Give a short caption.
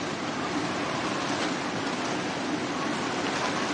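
Fast-moving floodwater rushing, heard as a steady loud rush of water mixed with heavy rain.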